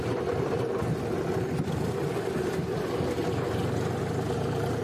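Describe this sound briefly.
John Deere tractor's diesel engine running at an even, steady speed while driving, heard from the driver's seat.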